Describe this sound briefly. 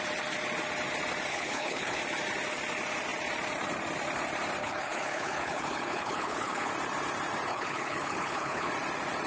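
Sonalika tractor's diesel engine running steadily, driving a PTO-operated 4x3 high-head water pump through its power take-off, with the rushing hiss of the pump's water jet spraying out of the delivery pipe.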